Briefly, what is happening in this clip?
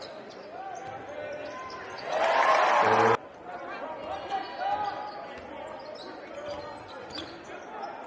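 Basketball game sound in an arena.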